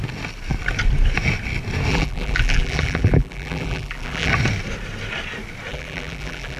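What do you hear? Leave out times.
Paddling a Selway Fisher Wren canoe: irregular swishes and splashes of a single-blade paddle in the water.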